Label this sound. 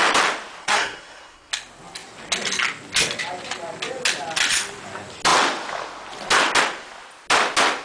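handgun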